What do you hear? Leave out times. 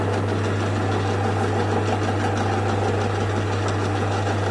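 Milling machine spindle running steadily with a high whine while the tap's flutes are milled.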